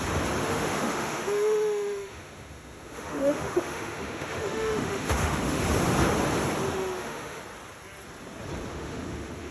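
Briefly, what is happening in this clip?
Surf breaking on a gravel beach.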